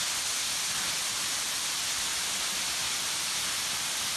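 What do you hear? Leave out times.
Steady rush of a tall waterfall plunging onto rocks and into a shallow pool: an even hiss of falling water, with a slightly louder splash standing out now and then.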